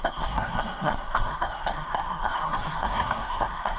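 Hooves of a pair of Clydesdale horses clip-clopping steadily on the road as they pull a cart, a quick run of sharp hoof strikes.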